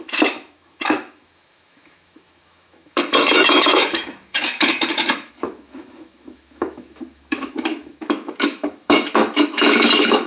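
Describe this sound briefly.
Wooden caul boards being set down and shifted over a veneer repair on a workbench: clattering wooden knocks and scraping in several bursts, with dense runs of rapid clicks later on as the press-down is set up.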